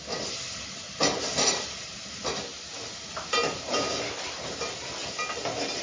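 Potatoes added to onion-tomato masala frying in oil in a steel pot, sizzling as they are stirred, with several scrapes and clinks of the metal spoon against the pot; one clink about three and a half seconds in rings briefly.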